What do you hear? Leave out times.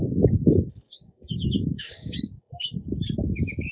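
Tui singing: a string of short high chirps, clicks and wheezy notes.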